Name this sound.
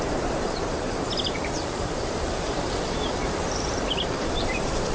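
wind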